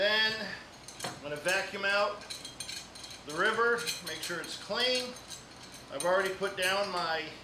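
A steel screw clamp being tightened by hand: its threaded screw squeaks in about five drawn-out strokes with a wavering pitch, along with light metallic clinks from the clamp.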